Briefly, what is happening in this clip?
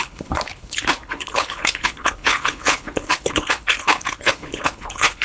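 Close-miked chewing of raw whitebait (silchi) sashimi mixed with seasoned raw vegetables.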